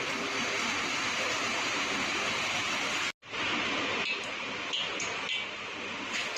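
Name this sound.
frying meat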